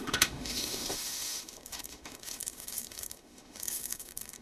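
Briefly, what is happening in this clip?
Metal dishes and cutlery clinking and knocking in a kitchen, with a few stretches of hissing noise between the clinks.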